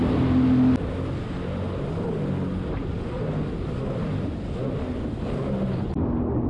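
Sea-Doo Spark Trixx personal watercraft running at speed over choppy water, its engine holding a steady pitch. About half a second in, the sound changes suddenly to a rushing of water spray and wind, with the engine's pitch wavering as the hull rides the chop.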